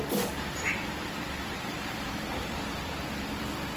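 A short cry that falls in pitch, with a sharp click, in the first half second, followed by a steady low background hum.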